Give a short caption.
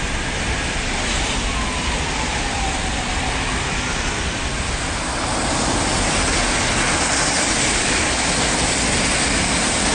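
Traffic on a wet city street: tyres hissing on the wet asphalt as cars and trolleybuses pass.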